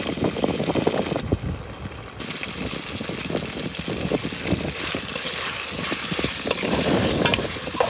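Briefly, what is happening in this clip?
Spicy pork curry bubbling and spitting in an aluminium pot over a wood fire, with wind on the microphone.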